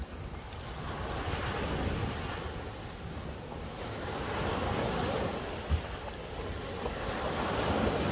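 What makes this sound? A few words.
sea waves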